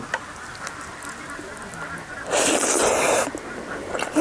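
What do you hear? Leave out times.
Eating by hand: quiet chewing and fingers working rice on a plate.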